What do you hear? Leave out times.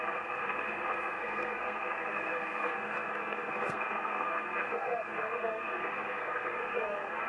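Drake R8 communications receiver's speaker giving steady shortwave static confined to a narrow voice band, the open channel between transmissions, with weak, unreadable voice traces in the noise at times.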